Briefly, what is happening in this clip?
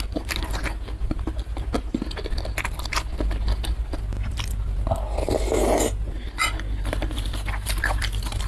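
Close-miked eating: crisp crackers crunching and being chewed, with many sharp, irregular crunches.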